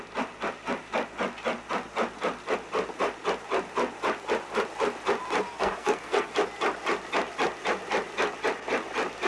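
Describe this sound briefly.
Queensland Railways PB15-class 4-6-0 steam locomotive working a train.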